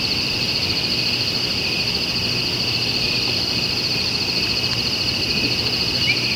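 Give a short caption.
Steady, high-pitched chorus of night insects such as crickets.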